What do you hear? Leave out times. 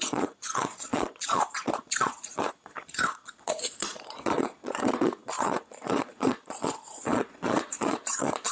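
Hard ice being bitten and chewed close to the microphone: rapid, crisp crunches one after another.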